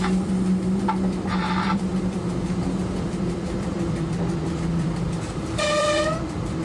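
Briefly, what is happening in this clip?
Diesel locomotive engine running with a steady low hum, heard from the cab as the train rolls along.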